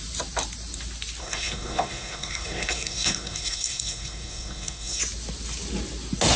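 Electrical tape being pulled off the roll while wrapping a wire to a guide wire: a few faint handling clicks, then two short crackling rips of tape near the end.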